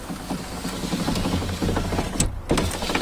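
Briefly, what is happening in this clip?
AMC Eagle door window regulator moving the glass, a steady low hum with scattered clicks and knocks.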